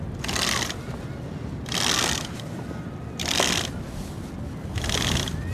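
Rope halyard running through pulley blocks as a heavy gaff mainsail is hauled up hand over hand on a 3-to-1 purchase. There are four pulls, one about every one and a half seconds, each a short rasp of line through the sheaves.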